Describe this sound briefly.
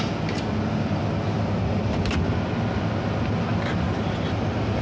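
Steady low mechanical hum of kitchen machinery, with a few sharp clicks and knocks as a ceramic dish is handled at the open microwave.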